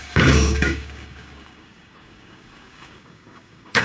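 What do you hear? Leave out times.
A metal tank rolled and knocked about on a wooden workbench.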